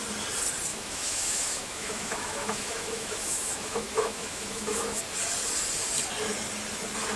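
Steady hiss with a faint low hum, broken by a few short bursts of higher hissing.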